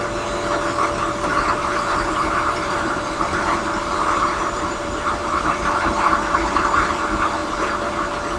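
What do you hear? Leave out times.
Drill press spinning a sanding drum while a briar pipe bowl is shaped against it: a steady motor hum under a rasping sanding noise that swells and fades.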